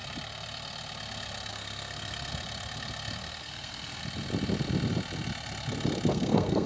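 Mahindra Yuvo 575 DI tractor's diesel engine running steadily as it pulls a tillage implement across a field. About halfway through, wind rumbles roughly on the microphone and grows louder over the engine.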